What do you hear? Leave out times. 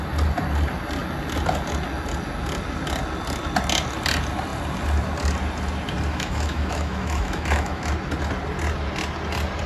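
HO scale model train rolling past on its track: irregular small clicks and rattles from the wheels and cars over a low, steady hum.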